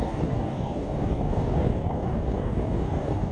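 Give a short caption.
Heavy wind buffeting the microphone while riding: a dense, steady low rumble that does not let up.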